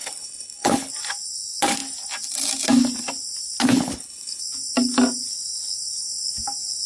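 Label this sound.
chopping wood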